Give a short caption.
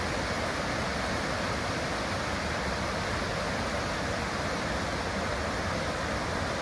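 Benham Falls on the Deschutes River, heard from its base: whitewater rushing in a loud, steady, unbroken wash that never changes in level.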